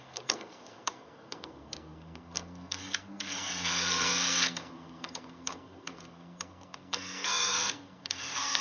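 Cordless drill-driver driving screws into a metal electrical outlet box. The motor runs in three bursts, the first and longest about a third of the way in, with small clicks and clinks of hardware being handled before it.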